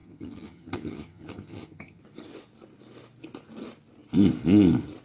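Chewing a mouthful of crunchy Pop-Tarts cereal in milk, with small crunches scattered throughout. About four and a half seconds in, a loud hummed "mm-hmm" of approval.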